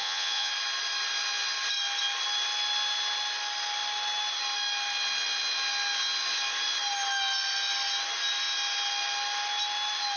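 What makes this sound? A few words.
power tool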